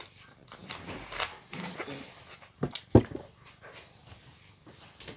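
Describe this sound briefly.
Plastic bottles being handled.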